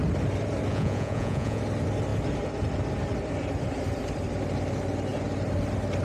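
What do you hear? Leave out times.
Honda Africa Twin's parallel-twin engine running at a steady cruise under way.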